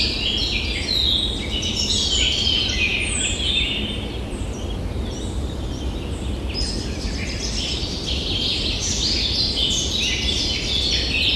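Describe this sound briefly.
A dense chorus of many small birds chirping and singing without pause, over a low steady rumble.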